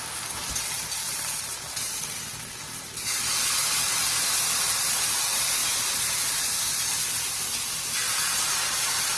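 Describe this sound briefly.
Pancake batter sizzling on a hot griddle, a steady hiss that steps up in level several times as each new pancake is poured on.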